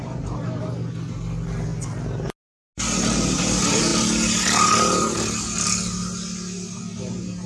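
A motor vehicle engine running steadily, with a louder noisy swell as it passes close by, peaking about four and a half seconds in and then fading, mixed with voices. The sound cuts out completely for a moment about two and a half seconds in.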